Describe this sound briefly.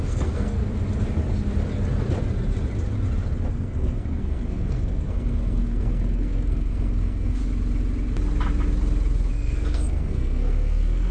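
Scania bus engine and drivetrain heard from inside the passenger saloon while under way: a loud, steady low rumble whose pitch rises and falls several times as the bus speeds up and slows.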